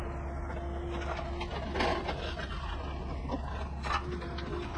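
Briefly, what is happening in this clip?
Mini excavator's diesel engine running steadily under load.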